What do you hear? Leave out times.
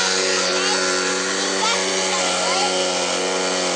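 A canister vacuum cleaner running with a steady, even hum.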